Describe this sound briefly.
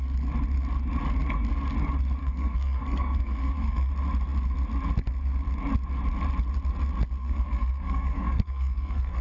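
Wind and road noise on a GoPro HD Hero sealed in its waterproof housing on a road bike riding fast on a wet road: a steady deep rumble with a hiss of tyre spray.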